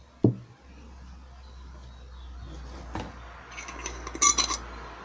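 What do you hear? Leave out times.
Stainless-steel saucepan and glass jars knocking and clinking on a table.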